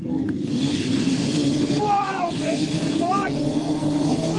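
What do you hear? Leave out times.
A pack of off-road racing motorcycles running and revving hard as they ride past and away up the track, their engines overlapping in a continuous din. Voices are mixed in.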